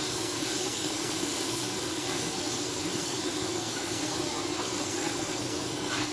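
Masala sizzling and steaming on a hot flat tawa griddle, a steady hiss. Near the end a metal spatula strikes the griddle in a few quick clacks.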